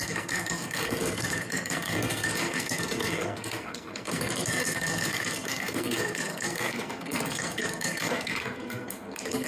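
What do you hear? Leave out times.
Marbles rolling and clattering down a Quadrilla marble run of wooden rails and spiral chutes.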